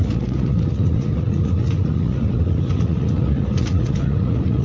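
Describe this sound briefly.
Cabin noise of an Airbus A320-family jet on final approach: the steady low rumble of engines and airflow.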